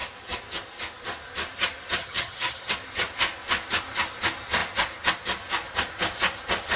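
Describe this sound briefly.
A Bulleid West Country Pacific steam locomotive working a passenger train.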